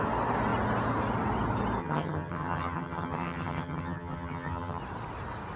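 A large flock of seabirds on the water calling all at once, a dense chorus of honking and squawking calls, slowly growing quieter.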